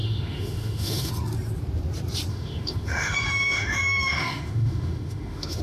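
A rooster crowing once, about three seconds in, for about a second and a half.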